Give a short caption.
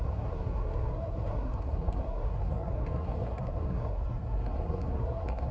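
Wind buffeting the microphone of a bike-mounted camera while riding a road bike, a loud steady low rumble.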